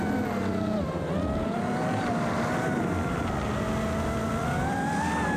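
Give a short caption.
iFlight DC5 FPV quadcopter's motors and propellers whining at flight throttle, the pitch sliding down and up as the throttle changes.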